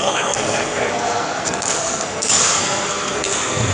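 Badminton rally in a large hall: sharp racket strikes on the shuttlecock, the loudest about halfway through, with short squeaks of shoes on the court floor and a murmur of voices echoing in the hall.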